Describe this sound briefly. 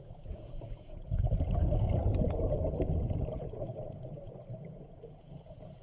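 Scuba regulator breathing heard underwater.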